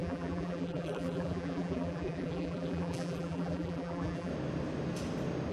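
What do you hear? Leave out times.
A 200 W pulsed YAG jewelry laser welder running with a steady machine hum, while single laser pulses fire as sharp ticks at irregular intervals, about a dozen in all.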